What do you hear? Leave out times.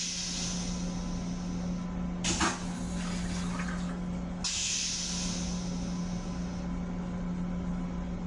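Long Island Rail Road M7 railcar toilet flushing.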